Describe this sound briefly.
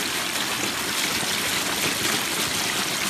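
Water of a backyard pondless waterfall pouring over a face of stacked rocks and splashing onto the stones below, a steady, even rush of falling water.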